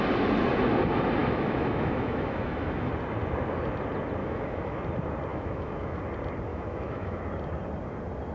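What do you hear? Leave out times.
Boeing 777-200ER airliner on landing approach flying low overhead.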